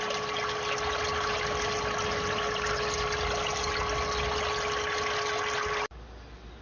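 Water splashing and churning steadily as a circulation pump discharges through a PVC elbow into a plastic drum of water, with a steady whine alongside. Both cut off suddenly about five and a half seconds in, leaving a faint low background.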